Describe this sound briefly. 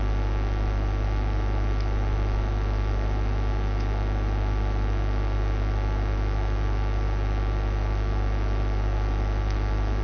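Steady electrical mains hum on the recording, with a few faint clicks scattered through it, fitting mouse clicks.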